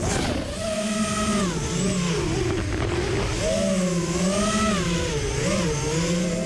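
Brushless motors and RaceKraft 5051 five-inch propellers of a QAV210 FPV freestyle quadcopter whining in flight, the pitch rising and falling with the throttle through several dips, then holding steady near the end.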